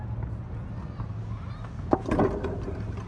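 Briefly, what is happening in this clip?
Children's voices calling at a playground over a steady low rumble.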